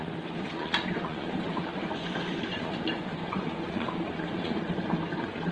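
Watery spiced curry gravy boiling in an iron kadai over a gas flame, a steady bubbling hiss. A few faint clicks and plops come as fried fish pieces are slipped into it.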